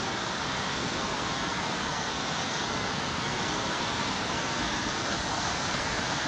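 Elwha River whitewater rushing through the rapids below, a steady, even rush with no breaks.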